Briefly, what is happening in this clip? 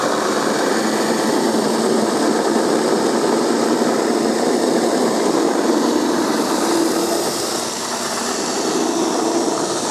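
Large-scale model diesel locomotives running on their track: a steady motor and wheel noise as they roll over the rails.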